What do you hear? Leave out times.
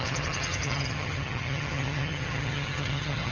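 Road traffic passing.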